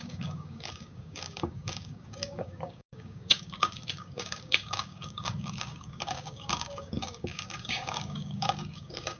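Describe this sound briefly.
Close-up crunchy chewing of dry roasted rice: a dense run of sharp crackles and crunches.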